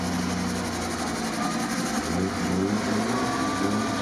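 Off-road vehicle engines running: a steady idle that turns to uneven revving about two seconds in, with a faint high whine near the end.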